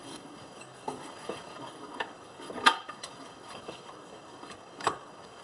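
A few scattered light clicks and taps as a small mounting bolt is worked by hand into its hole on the engine, the loudest about halfway through and another near the end.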